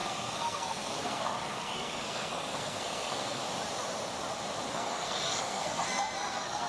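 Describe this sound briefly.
Steady rush of water cascading over a ledge into a churning channel, with voices calling out faintly now and then.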